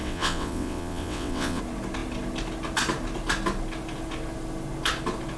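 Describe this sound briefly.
Slow, irregular typing on a keyboard.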